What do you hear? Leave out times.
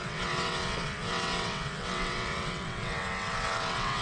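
Short rubbing strokes of brushing or combing through dog fur over a low steady hum.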